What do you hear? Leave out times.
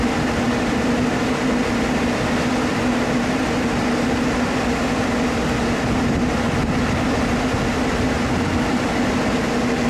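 Cruise ship's machinery hum: a steady, unchanging drone with a constant low tone under a wide rush of air.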